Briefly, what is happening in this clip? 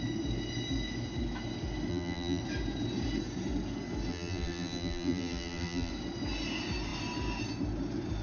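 A pair of GE B23 diesel-electric locomotives rolling slowly past: a low, pulsing engine rumble with a steady high-pitched squeal from the wheels on the rails.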